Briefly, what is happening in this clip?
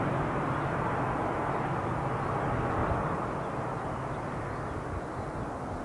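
Airbus A330-200 with Rolls-Royce Trent 700 turbofans climbing away after take-off, a steady jet engine rumble fading as the aircraft recedes. The higher part of the sound dies away first, leaving a low rumble.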